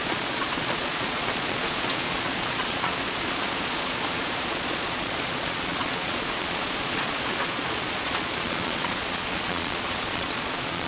Soundscapes > Nature
33 Minute Thunderstorm
A thunderstorm recorded by my condo's deck with MANY loud thunderclaps. I couldn't get a gradual buildup with the storm approaching due to landscapers mowing the grass. They stuck around till the last minute! They left as soon as the rain started falling so I began recording from there. My wind chimes are also heard throughout the recording. Recorded with my usual Zoom H6 Essential. Edited with AVS Audio editor.